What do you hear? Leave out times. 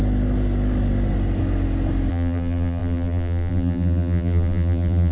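BMW R1250GS Adventure's boxer-twin engine running under way, the revs rising and falling again and again with the throttle and gear changes.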